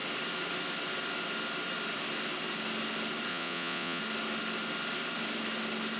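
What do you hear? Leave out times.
Burr King belt grinder running, its abrasive belt grinding the point of a steel drill bit held against the contact wheel.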